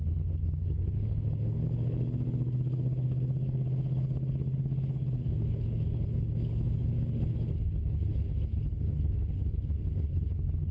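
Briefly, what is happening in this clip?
1971 Chevrolet El Camino Super Sport's small-block Chevy V8 running under way.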